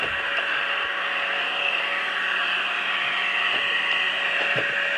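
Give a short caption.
Pure Clean robot vacuum running on carpet: a steady whir from its suction fan and brush motors with a constant hum under it. A few light knocks are scattered through.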